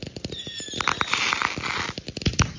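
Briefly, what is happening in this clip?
Consumer fireworks display going off in quick succession: dense popping and crackling of bursts and ground effects.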